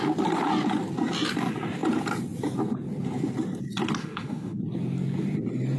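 Plastic and PVC-pipe puzzle feeders knocking, rattling and scraping as a dog noses and paws at them. Near the end a steady low motor hum comes in.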